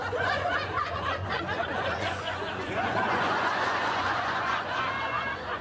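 Studio audience laughing, many people together, the laughter thickest in the middle of the stretch.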